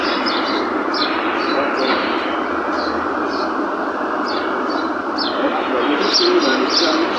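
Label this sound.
bird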